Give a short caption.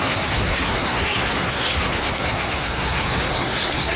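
Bearded vultures bathing in iron-oxide-rich earth to stain their feathers red: a dense, irregular run of soft scuffing clicks and rustles.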